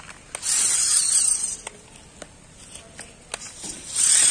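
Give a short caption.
A homemade PVC clamping robot at work on a tree trunk: two bursts of hissing, scraping noise.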